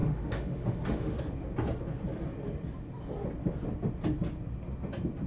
Qidu Dist., Keelung City - In the train compartment joint passage
In the train compartment joint passage, Traffic sound
Binaural recordings, Sony PCM D100+ Soundman OKM II